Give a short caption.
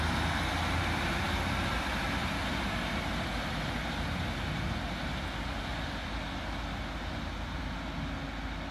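Class 150 Sprinter diesel multiple unit pulling away, the drone of its diesel engines fading steadily as it goes.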